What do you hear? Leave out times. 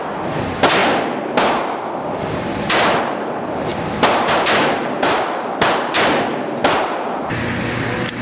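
A rapid, irregular string of handgun shots echoing in an indoor shooting range, more than twenty in all, including a revolver firing; the count is too many for one six-shot revolver, so other lanes are firing too.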